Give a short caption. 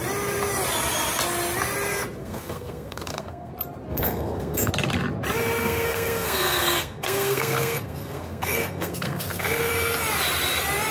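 Cordless 14.4 V power tool clamped on a plastic pipe.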